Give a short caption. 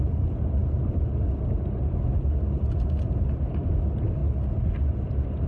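Steady low rumble of road and engine noise inside a moving car's cabin.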